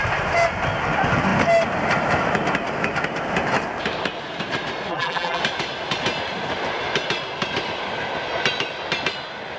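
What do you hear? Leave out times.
Passenger train passing at speed behind a ChS7 electric locomotive.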